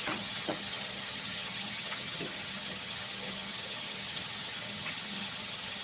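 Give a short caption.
A wooden spoon taps and scrapes against a plate and frying pan as vegetables are pushed into hot oil.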